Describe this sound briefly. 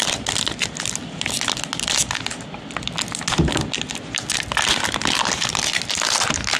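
Trading card pack wrappers being crinkled and torn open, with dense crackling and sharp clicks of cards being handled, coming in several louder spells.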